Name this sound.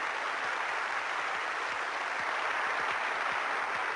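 audience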